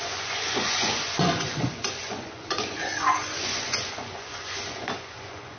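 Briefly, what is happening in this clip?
Vegetable pieces and fish head sizzling as they fry in an aluminium wok, stirred and scraped with a metal spatula, with a steady hiss and scattered clicks.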